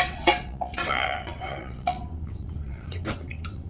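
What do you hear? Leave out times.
Slurping and chewing kalguksu noodles in hot broth, in short irregular bursts, with a few light clicks of wooden chopsticks against a stainless steel pot.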